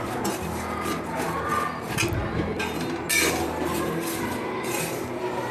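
Steel spatula stirring and scraping dry flattened rice (thin poha) around a steel kadhai as it dry-roasts. It is faint, with two sharper metal clinks about two and three seconds in.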